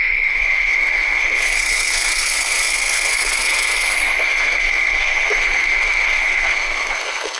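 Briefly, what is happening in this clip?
Running water of a stream or small waterfall.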